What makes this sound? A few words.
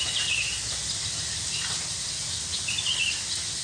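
bird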